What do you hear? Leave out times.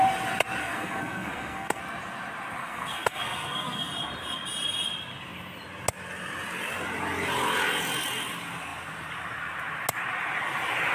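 Road traffic passing.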